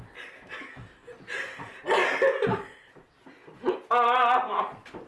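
Young people laughing and giggling in a small room, in irregular breathy bursts, with a drawn-out wavering laugh about three and a half seconds in.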